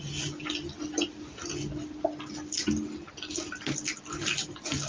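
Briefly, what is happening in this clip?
Close-miked ASMR eating sounds of rice with dal and tandoori chicken eaten by hand: wet chewing and mouth clicks, with fingers squishing through the rice and dal on the plate. Sharp wet clicks come irregularly throughout over a faint steady hum.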